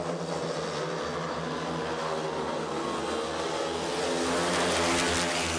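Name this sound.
speedway motorcycle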